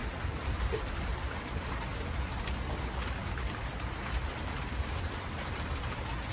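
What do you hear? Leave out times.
Summer rain falling steadily on the broad leaves of monstera plants, an even hiss of drops with no let-up.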